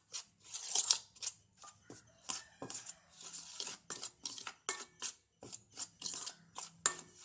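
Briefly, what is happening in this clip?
A spoon scraping and clinking in a stainless steel bowl while stirring dry spice powders and flour together. The strokes are quick and irregular, and some leave a short metallic ring.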